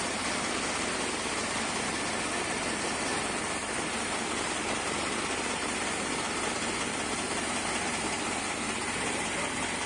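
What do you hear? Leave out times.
Tractor engine running at a steady speed, driving a PTO chaff cutter whose spinning cutter rotor and blower add a loud, steady mechanical rush.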